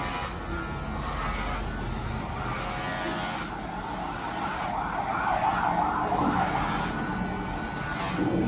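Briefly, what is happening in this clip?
Electric hair clipper running with a steady buzz as it is worked up the back of the head on a buzz cut.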